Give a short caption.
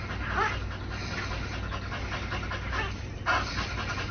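Dog panting softly, typical of a bitch in labour while whelping, with a few faint short squeaks.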